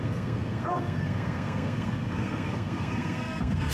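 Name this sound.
dog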